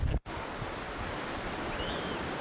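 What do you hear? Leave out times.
Wind buffeting the microphone in loud, uneven gusts.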